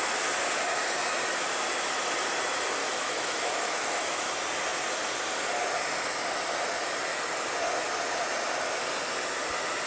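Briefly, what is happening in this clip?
Handheld hair dryer blowing steadily, drying a freshly brushed coat of paint or varnish.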